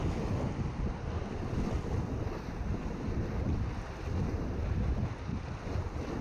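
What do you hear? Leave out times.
Whitewater rapid rushing and churning around an inflatable packraft, with paddle strokes splashing and water slapping the hull. Wind and spray buffet the camera's microphone, giving a rough, surging low rumble.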